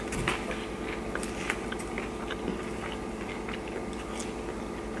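A person chewing food close to the microphone: faint, irregular wet clicks and crunches over a steady low hum.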